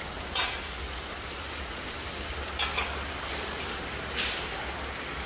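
Steady hiss of a giant plov cauldron cooking as julienned carrots are spread over the meat and broth, with a long metal skimmer scraping and knocking on the pot three times.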